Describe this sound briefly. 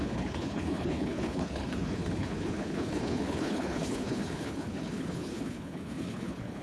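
Freight cars of a long freight train rolling past close by: steel wheels rumbling and clattering on the rails.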